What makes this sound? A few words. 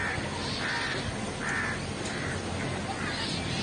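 crow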